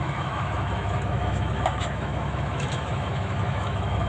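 A boat engine running with a steady low drone, with a couple of faint clicks about one and a half and two and a half seconds in.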